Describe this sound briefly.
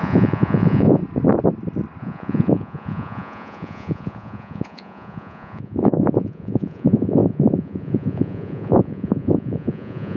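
A military jet aircraft flying overhead.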